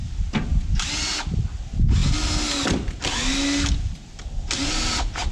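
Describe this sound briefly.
Cordless drill running in four short bursts, each spinning up and winding down, as it drives fasteners into the sliding barn door hardware.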